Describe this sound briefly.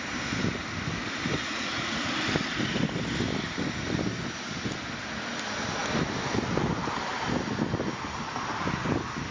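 Jet engines of a Boeing 777 airliner running steadily as it rolls on the runway, with wind buffeting the microphone in irregular low rumbles.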